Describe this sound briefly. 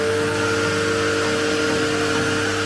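Agaro Royal 1800 W electric pressure washer running steadily under load as its gun sprays, the motor and pump giving a constant hum with the hiss of the water jet over it.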